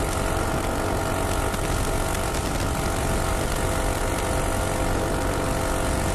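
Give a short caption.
Minibike's Predator Ghost single-cylinder four-stroke engine running at a steady high throttle at about 45 mph, under heavy wind rush.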